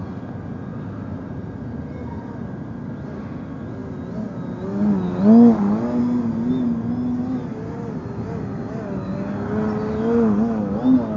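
Electric RC aerobatic plane's motor and propeller buzzing, the pitch rising and falling with the throttle. It is loudest about five seconds in as the plane passes low and close, with a smaller swell near the end.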